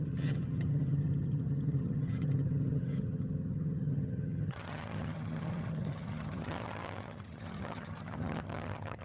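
Motorcycle engine running close to the microphone with a steady low drone. About four and a half seconds in it drops abruptly to a quieter engine hum under wind and road noise while riding.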